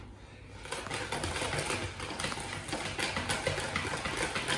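Cream cheese glaze being mixed in a bowl: a steady, rapid mixing noise that dips briefly right at the start, then carries on evenly. The glaze is nearly fully blended.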